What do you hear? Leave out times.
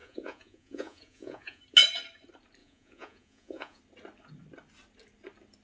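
Metal spoon and fork clinking and scraping against ceramic bowls and a plate at irregular intervals, a few sharp clinks standing out, with quieter chewing and mouth sounds between.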